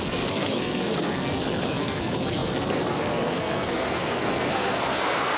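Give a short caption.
Zlin Z-50 M aerobatic plane's 180 hp piston engine and the rush of airflow over a wing-mounted camera, a loud, steady noise.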